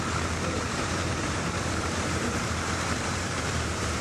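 Farm tractor engine running steadily with a low hum, at an even level throughout.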